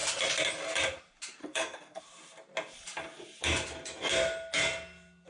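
Knocks and clatter of metal profiles being handled and set in place, with a short metallic ring after the loudest knocks about four seconds in.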